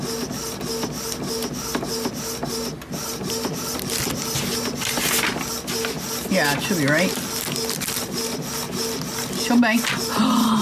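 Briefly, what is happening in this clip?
Canon PIXMA G3270 MegaTank inkjet printer printing a photo: the print-head carriage and paper-feed motors run with a steady, evenly pulsing whir and rapid regular ticking as the photo paper advances.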